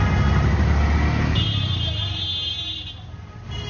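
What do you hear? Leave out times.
Busy street traffic with auto-rickshaws.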